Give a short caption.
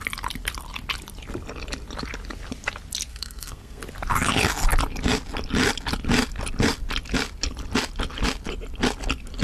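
Close-miked chewing and biting of olbangae-muk, a chewy Korean jelly made from wild water chestnut starch, with sticky mouth clicks. The chewing comes in three bouts.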